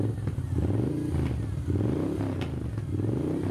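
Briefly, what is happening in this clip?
Moto Guzzi V7's transverse 90° V-twin running at a standstill, its revs blipped up and dropping back over and over.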